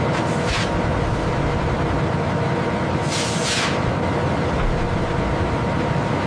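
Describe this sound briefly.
Paper-mill press machinery running steadily.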